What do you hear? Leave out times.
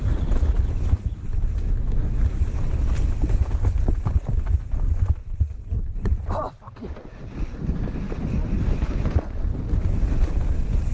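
Dirt bike engine running under throttle, smothered by heavy wind buffeting and low rumble on the onboard microphone.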